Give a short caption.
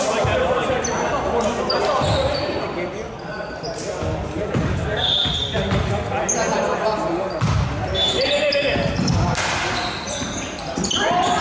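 Indoor volleyball game: scattered thuds of the ball being hit and landing.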